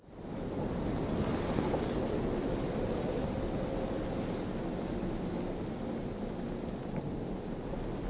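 A steady rushing noise, like surf or wind, fading in quickly at the start and holding at an even level.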